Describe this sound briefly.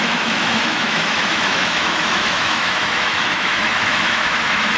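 Miniature 5-inch gauge steam locomotive hauling riding cars along the track, running with a steady hiss.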